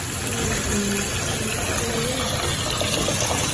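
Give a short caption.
Tap water pouring steadily into a bathtub, splashing into the shallow water already in the tub.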